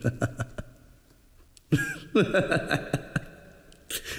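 A man chuckling in three short runs of quick laughs. The loudest run comes about two seconds in, and a shorter one near the end.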